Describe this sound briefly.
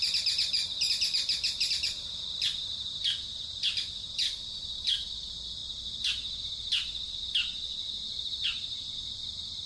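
A steady high insect drone.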